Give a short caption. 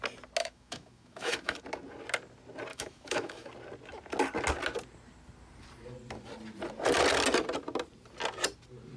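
Plastic clicks, knocks and rustles from a Traxxas Rustler 4x4 VXL RC truck being handled, its clear polycarbonate body shell taken off and turned over.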